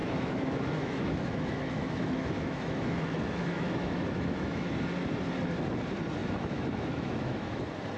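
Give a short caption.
A vehicle's engine running during a ride, its pitch rising and falling several times as the revs change, under a steady loud rushing noise.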